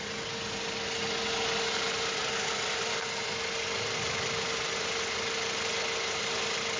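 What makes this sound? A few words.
car engine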